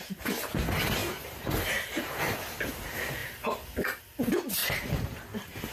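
Scuffling and bumping of two people wrestling on a carpeted floor, with short grunts and breathy outbursts; the loudest cries come about three and a half to four and a half seconds in.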